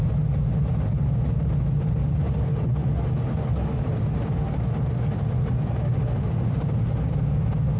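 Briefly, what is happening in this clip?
Steady low rumble of engine and road noise heard from inside a moving bus, with a faint constant hum over it.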